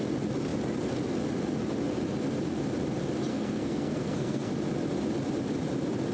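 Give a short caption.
Steady jet airliner cabin noise during the climb after takeoff: engine and rushing-air noise heard from inside the passenger cabin, even and unchanging.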